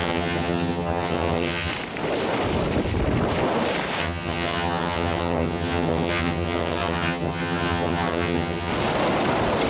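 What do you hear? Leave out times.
Wind rushing over the microphone of a camera carried by a skier at speed, surging unevenly, mixed with the scrape of skis carving on groomed snow.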